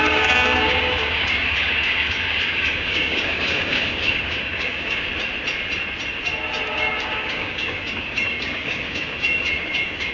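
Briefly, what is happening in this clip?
Diesel freight locomotive sounding its multi-note air horn for a level crossing in a series of blasts.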